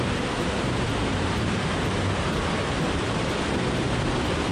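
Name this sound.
waterfall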